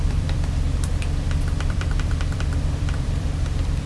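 Short plastic clicks of a Fire TV Stick remote's direction pad and select button being pressed again and again, with a quick even run of about eight clicks a second in the middle.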